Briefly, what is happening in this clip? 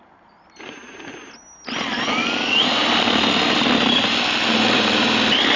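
Cordless DeWalt drill with a spade bit boring into wood.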